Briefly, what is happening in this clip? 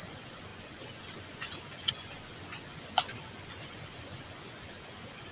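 Forest insects droning steadily at a high pitch.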